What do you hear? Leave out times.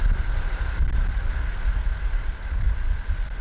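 Vehicle noise heard from inside a moving car: a loud, gusting low rumble of road and wind noise, with a steady high whine over it.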